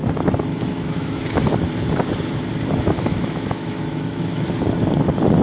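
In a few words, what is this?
boat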